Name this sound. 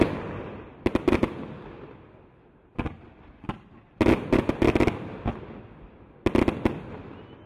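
fireworks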